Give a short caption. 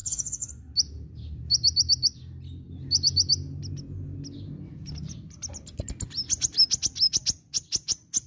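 Male copper-throated sunbird (kolibri ninja) singing.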